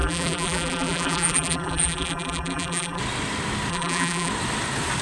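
Steady low rumble of engines and traffic, with no single sound standing out.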